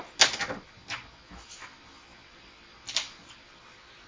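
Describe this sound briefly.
Designer paper being handled and cut to size: a series of short clicks and knocks.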